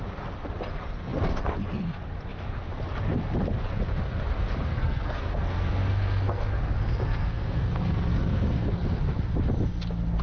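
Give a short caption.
Inside the cab of a 4WD driving down a rough dirt track: the engine drones low and steady, with knocks and rattles as the vehicle bumps over ruts and rocks.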